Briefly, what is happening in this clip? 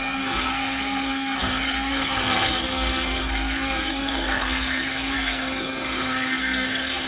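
Dremel rotary tool running with a steady high whine as its bit grinds grooves out of the cast-iron seal bore of a Bell & Gossett circulating pump bracket.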